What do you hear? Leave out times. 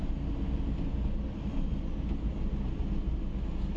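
Steady engine and road noise heard inside the cabin of a passenger van moving at road speed.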